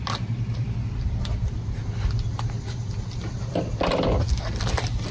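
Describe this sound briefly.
Hands working a large strapped cardboard box open: scattered knocks, taps and scrapes on the cardboard.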